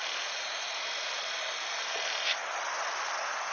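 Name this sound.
insects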